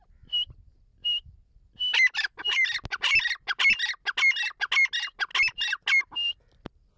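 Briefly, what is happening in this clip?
Grey francolin (teetar) calling.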